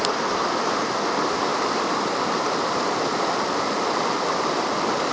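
Shallow river water rushing steadily past, with a couple of faint clicks right at the start.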